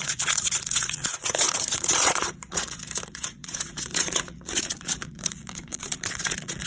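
Foil wrapper of a baseball card pack crinkling and tearing as it is pulled open by hand, in a run of sharp, irregular crackles.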